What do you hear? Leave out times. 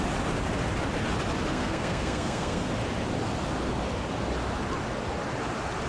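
Ocean surf breaking and washing up a sand beach.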